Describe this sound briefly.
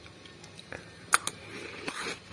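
Soft, dry freezer frost being crunched in a run of irregular crisp crunches. They come in clusters.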